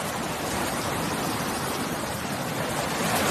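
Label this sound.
sea waves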